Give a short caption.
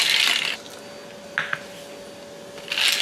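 Ice cubes clinking in a tumbler and a plastic container being handled on a countertop.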